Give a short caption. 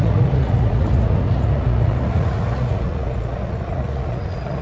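Inside a moving bus: the engine and running noise make a steady low rumble that slowly eases off.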